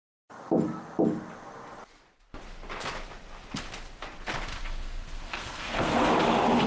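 Two loud knocks about half a second apart, like rapping on a wooden door, then quiet room tone with a few small clicks and a swell of rushing noise near the end.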